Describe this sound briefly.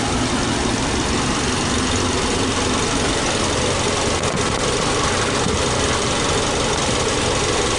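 Subaru Legacy's EJ25 2.5-litre flat-four boxer engine idling steadily.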